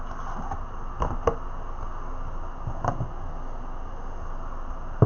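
A few light clicks and taps of DVD cases being handled on a wooden table, over a steady hiss: one pair of clicks about a second in, one near the middle, and a quick pair near the end.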